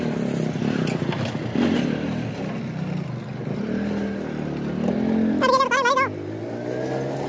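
Motorcycle engine running while towing a loaded cart trailer, its pitch rising and falling as it pulls away. About five and a half seconds in, a loud, wavering high-pitched call lasting under a second rises over it.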